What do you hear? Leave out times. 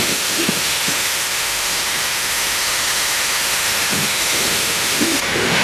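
Onions with wet ginger, garlic and cumin paste sizzling in hot oil in a large iron karahi: a loud, steady frying hiss.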